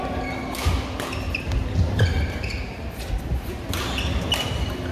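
Badminton doubles rally: rackets striking the shuttlecock with sharp smacks every second or so, with shoes squeaking and thudding on the court mat between hits.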